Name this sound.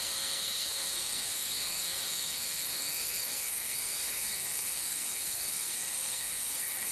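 angle grinder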